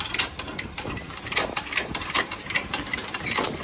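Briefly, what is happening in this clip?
Hand-cranked trailer tongue jack being wound.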